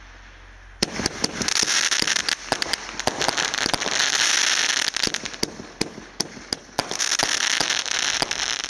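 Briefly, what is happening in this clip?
Fireworks going off on the ground.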